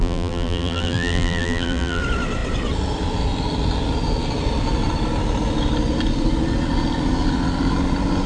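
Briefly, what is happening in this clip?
Electric motors and geared drivetrains of RC scale crawler trucks whining, the pitch slowly rising and falling with the throttle.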